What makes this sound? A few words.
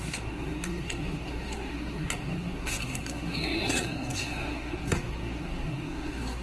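plastic packaging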